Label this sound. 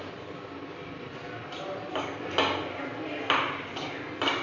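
steel bowl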